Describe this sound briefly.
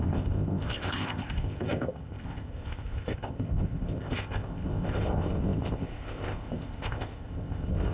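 Wind buffeting the microphone aboard a small fishing boat, over the wash of the sea. Scattered sharp knocks and clicks come as a caught sea bass is unhooked and handled on deck.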